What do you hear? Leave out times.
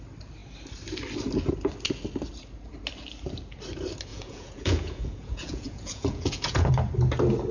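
Plastic and cardboard packaging rustling and crinkling as a laptop screen panel is unwrapped by hand, with many irregular sharp clicks and a few light knocks.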